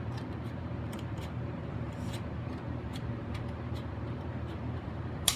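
Aviation snips cutting sheet metal: a string of faint, irregular clicks as the blades close, over a steady low hum. About five and a half seconds in comes a loud, sharp clatter of sheet metal as the cut-off piece is tossed aside.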